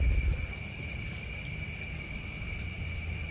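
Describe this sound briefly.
Crickets chirping at dusk.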